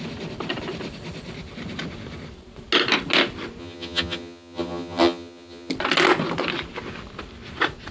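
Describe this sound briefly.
Soft scratching of colouring on sketchbook paper.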